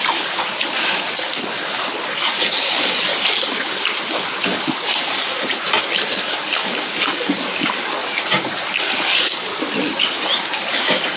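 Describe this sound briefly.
Pork sizzling on a barbecue grill grate: a steady hiss with many small pops and crackles, mixed with the chewing sounds of people eating.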